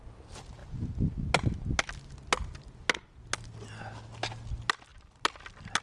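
Irregular sharp knocks and taps on wood, roughly two a second, over a faint low steady hum.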